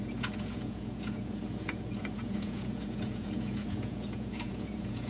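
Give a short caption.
Day-old quail chicks moving about.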